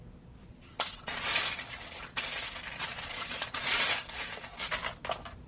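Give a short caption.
A hand sifting through a cardboard box of loose buttons, the buttons rattling and clinking against each other in several bursts.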